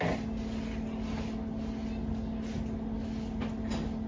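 Kitchen handling sounds while cooked chicken is picked off the bone by hand into a mixing bowl: one sharp knock about a third of half a second in, then a few faint clicks. A steady low hum runs underneath.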